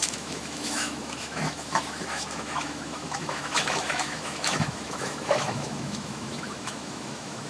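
Shallow water in an inflatable paddling pool sloshing and splashing lightly as a small dog wades through it, with scattered faint splashes and drips.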